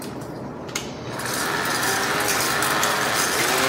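Pampered Chef Flex+ cordless hand mixer switched on: a click, then its small motor comes on and runs steadily, beating eggs and cottage cheese in a stainless steel bowl.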